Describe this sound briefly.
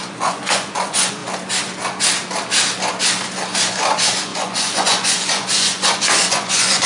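Scissors cutting through a sheet of Bristol board along its fold.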